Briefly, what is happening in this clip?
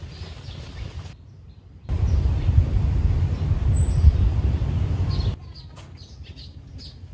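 Small birds chirping now and then over outdoor background hiss.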